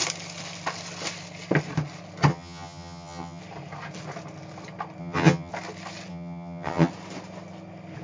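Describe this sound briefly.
A cardboard trading-card box and its packs being handled on a table: irregular taps and knocks with brief rustles of packaging.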